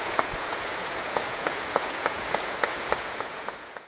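A large audience clapping steadily, a dense patter of many hands with single sharp claps standing out, fading away near the end.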